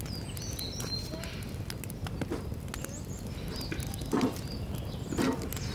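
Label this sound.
branch dragging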